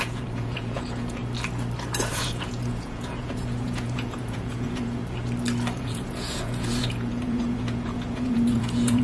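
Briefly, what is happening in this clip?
A person eating fried instant noodles.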